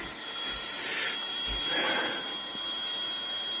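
KTM 690 electric fuel pump running dead-headed against a pressure gauge: a steady whir with a thin high whine that comes in about a second in. Pressure builds slowly, which the mechanic takes as the sign of a failing pump with unsteady output.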